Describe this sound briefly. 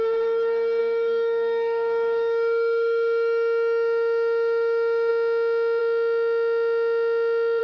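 Loud outdoor tornado warning siren sounding as a tornado warning.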